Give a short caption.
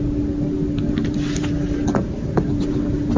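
Small dog playing: scattered light taps and scuffles over a steady low hum.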